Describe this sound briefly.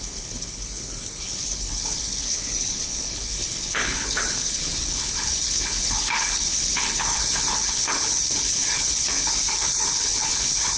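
Butter melting and sizzling in a non-stick frying pan, the hiss growing steadily louder as the pan heats.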